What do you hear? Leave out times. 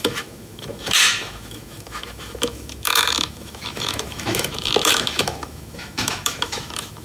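A knife blade prying and scraping at the chip on a plastic Fuji Xerox laser-printer toner cartridge, with irregular clicks and knocks as the cartridge is handled.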